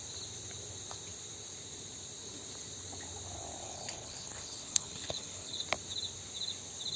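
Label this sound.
insect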